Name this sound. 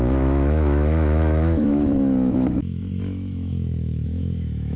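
motorcycle engine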